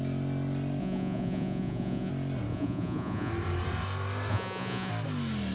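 A car engine held at high revs, then falling in pitch about two and a half seconds in and dropping and climbing again near the end, as the car changes speed.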